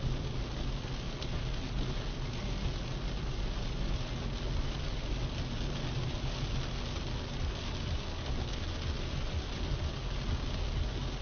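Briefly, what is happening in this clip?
Heavy rain on a car's windscreen and roof, heard from inside a car driving on a flooded road, over a steady low rumble of the car and its tyres on wet tarmac.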